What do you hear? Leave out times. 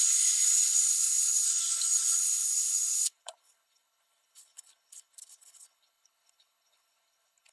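Hand wire brush scrubbing the degreaser-wet body of a 1938 Reed vise in short strokes.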